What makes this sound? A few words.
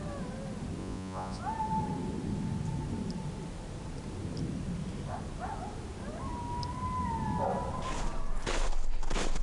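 coyote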